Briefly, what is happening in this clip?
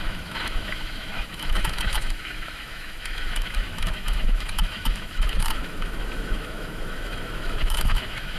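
Mountain bike descending a dry dirt trail, heard from a helmet camera.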